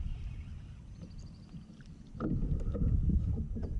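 Wind buffeting the microphone, then from about halfway in a run of splashing and knocking against the kayak as a hooked bass is brought to the side of the boat.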